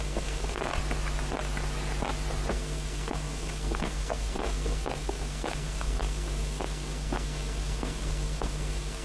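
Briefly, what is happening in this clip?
Close-miked eating of a chocolate-coated ice cream bar.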